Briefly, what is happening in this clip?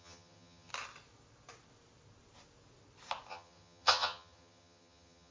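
Kitchen utensils and dishes being handled during food preparation: a handful of scattered light clicks and knocks at irregular intervals.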